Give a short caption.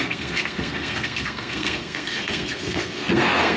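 Scattered light knocks and rattles of gloved hands working the brass drain trap under a kitchen sink, opening up a drain clogged with food and grease.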